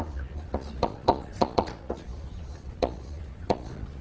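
Chalk tapping on a blackboard during handwriting: about a dozen irregular sharp taps over a low steady hum.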